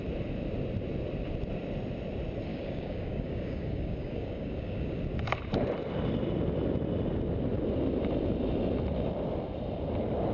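Wind buffeting the camera microphone in flight under a tandem paraglider, a steady low rumble of rushing air. A single sharp click about five seconds in.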